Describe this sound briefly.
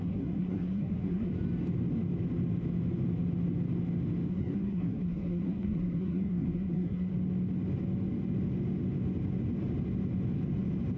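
Cabin noise inside a Boeing 737-800 airliner in flight: a steady rush of air and the drone of its CFM56-7B jet engines, with a constant low hum.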